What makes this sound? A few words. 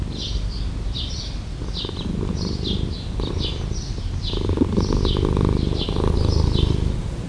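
cat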